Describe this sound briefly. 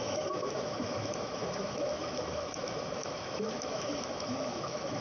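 A scuba diver breathing through a regulator underwater.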